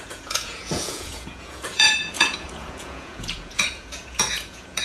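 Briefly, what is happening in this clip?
Metal spoon clinking and scraping against a ceramic plate during a meal: scattered light clicks.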